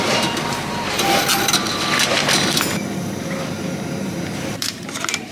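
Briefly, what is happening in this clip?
Supermarket bustle with clicks, knocks and a few short beeps at a touchscreen bottle-return machine.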